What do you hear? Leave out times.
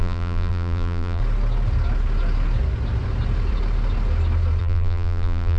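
Coach bus engine rumbling low and steady as heard inside the moving bus.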